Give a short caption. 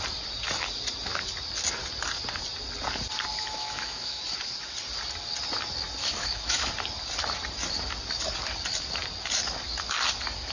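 Footsteps walking along a leaf-strewn forest path, a steady run of short shoe steps.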